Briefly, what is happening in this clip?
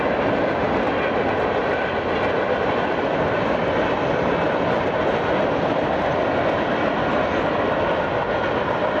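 Freight train of autorack cars rolling past, a loud steady wheel-on-rail rumble with no distinct beats.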